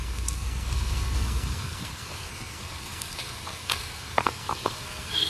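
Outdoor wet-weather ambience picked up by a Nokia 8 phone's microphone: a steady rain-like hiss. A low rumble runs through the first two seconds, and a few short sharp clicks and brief high chirps come near the end.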